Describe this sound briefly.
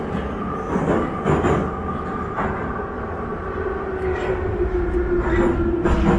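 Metro train heard from inside the carriage as it runs through the tunnel: a steady rumble with clacking from the wheels.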